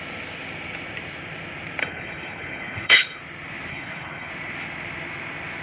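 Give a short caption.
Metal clinks and knocks of a tractor drive-shaft universal joint being handled and slid onto a splined shaft.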